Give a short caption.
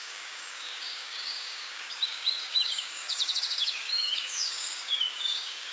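Several birds chirping and singing all through, short quick calls and gliding notes over a steady hiss.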